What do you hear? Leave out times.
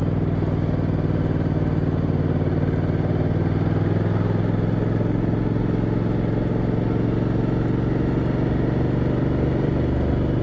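Motorcycle engine running steadily in third gear at low cruising speed, its pitch dipping and rising slightly as the speed changes.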